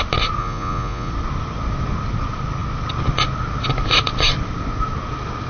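Close handling noise: a quick cluster of sharp clicks just after the start and another cluster a little past the middle, over a faint steady high whine and low rumble.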